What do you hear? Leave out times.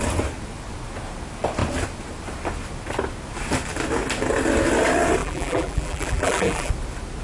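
Cardboard boxes being handled and shifted on a paved floor: scattered knocks and thumps.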